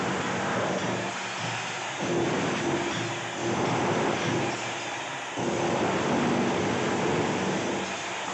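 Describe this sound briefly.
Electric demolition hammer chipping ceramic wall tiles and the mortar bed off a bathroom wall.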